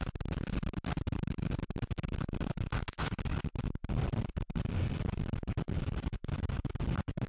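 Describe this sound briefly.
Wind buffeting the microphone of a helmet-mounted camera on a moving motorcycle: a steady, rough rushing noise, heaviest in the low end, broken by many brief dropouts.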